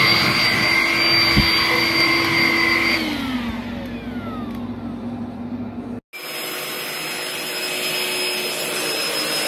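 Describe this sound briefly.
Kenmore DS4020 cordless stick vacuum's motor running with a steady high whine.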